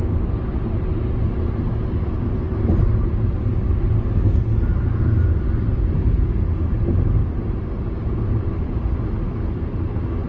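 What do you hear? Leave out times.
Steady road and engine noise of a car driving on the highway, heard from inside the cabin: a low, even rumble that holds throughout.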